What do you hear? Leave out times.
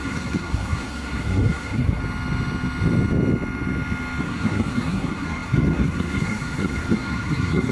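Scale RC model Bell 429 helicopter spooling up.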